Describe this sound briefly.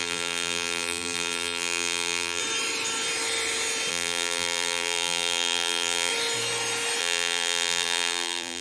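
Cordless handheld car vacuum cleaner running at full power with a steady whine, sucking up scraps of paper and grit from a rubber floor mat.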